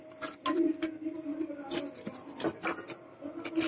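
Scattered rubbing, scraping and clicking from hands handling small plastic lamp parts and wires, over a faint steady low hum.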